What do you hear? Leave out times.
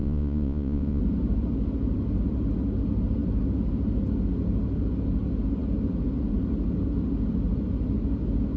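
Steady low rumble inside the cabin of a stationary car, its engine idling.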